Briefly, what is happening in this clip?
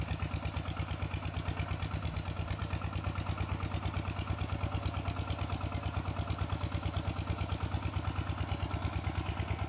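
Perfect RT 140 Plus hand tractor's engine running steadily, with a fast, even firing beat.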